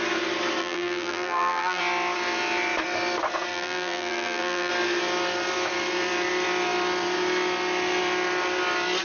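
Jean l'Ébéniste 305 combination planer-thicknesser running in thicknesser mode with its chip extractor, as beech boards are fed through to be brought down in thickness. A steady motor whine whose pitch dips briefly about one and a half seconds in, with two short knocks a little later. It cuts off abruptly just before the end.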